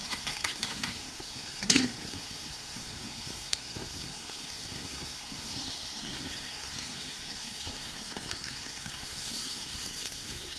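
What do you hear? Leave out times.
Food frying in a pan.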